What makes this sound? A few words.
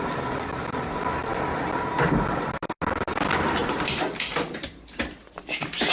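car engine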